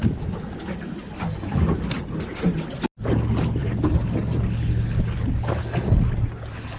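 Wind buffeting the microphone and water sloshing against the hull of a small fishing boat, with scattered small knocks. After a brief dropout about three seconds in, a steady low hum joins for about three seconds.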